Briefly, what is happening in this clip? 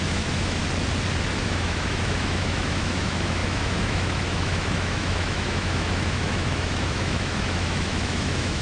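Robinson R22 helicopter in steady flight: a constant low engine and rotor hum under a loud, even rushing noise of the airflow over the microphone.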